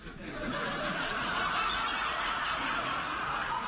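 Audience laughing in response to a punchline, building over the first second and then holding loud and steady.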